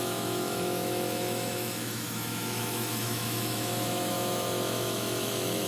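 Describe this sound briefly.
CNC milling machine cutting a metal mould with an end mill: a steady machining whine with several wavering tones and a pulsing hum underneath.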